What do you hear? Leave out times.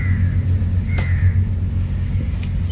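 Birds calling outdoors: several short calls over a steady low hum, with a few sharp clicks.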